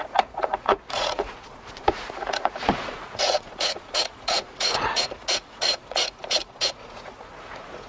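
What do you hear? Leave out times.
Socket ratchet clicking as a bolt is wound out.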